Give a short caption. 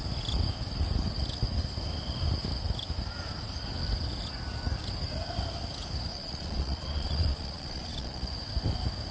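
Insects trilling in one high, unbroken tone.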